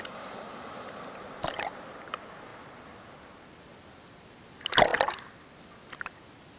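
Seawater sloshing and splashing close to the microphone, over a fading wash of surf. There are a couple of splashes about one and a half seconds in and the loudest splash about four and a half seconds in.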